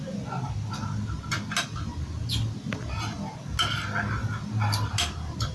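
Spoon clinking and scraping against a ceramic plate in scattered sharp clicks, the loudest about three and a half and four and a half seconds in, over a low steady hum.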